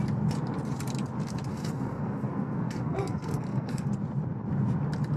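Steady low road rumble inside a car's cabin as it drives through a tunnel. Scattered light clicks and crinkles come from the paper-wrapped donut being handled.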